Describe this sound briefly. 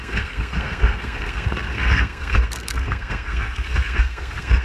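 Rushing whitewater around a kayak running rapids, with repeated paddle strokes and splashes slapping the water and the boat, over a steady low rumble on the microphone.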